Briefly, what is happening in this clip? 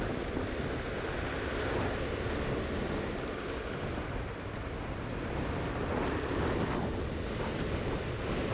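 Wind buffeting the microphone over a motorbike's engine and road noise while riding, steady throughout with small swells.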